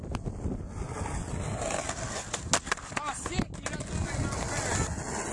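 Skateboard wheels rolling on concrete, a steady rumble, broken by several sharp clacks of the board. Short shouts from people nearby come around the middle.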